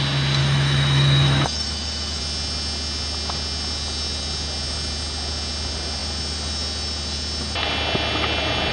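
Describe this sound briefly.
Eurocopter EC145 helicopter idling on the ground with its turbines running.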